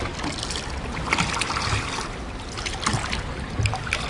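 Water lapping and trickling in small, irregular splashes over a steady low wash, with a few soft low thuds.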